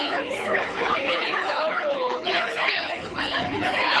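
Several people talking over one another: overlapping chatter of a crowd of passengers in a crowded cable-car cabin.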